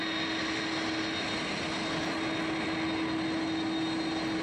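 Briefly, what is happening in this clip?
Turbofan engines of a taxiing Airbus A330-300, the General Electric CF6-80E1s, running steadily at low taxi power. They make an even rush of noise with a steady high-pitched whine.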